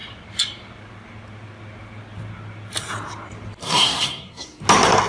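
Small steel lock parts clicking against a hard worktop as they are handled and laid out. About four seconds in and again about a second later come two louder, rattling clatters as abrasive grinding discs are set down beside them.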